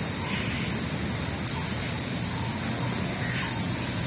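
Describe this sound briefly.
Insects droning steadily at one high pitch.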